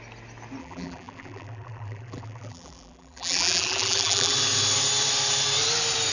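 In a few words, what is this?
drone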